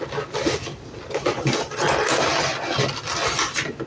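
Action-figure packaging being handled as the figure and its parts are taken out of the box: irregular rustling and clicking, the loudest burst about two seconds in.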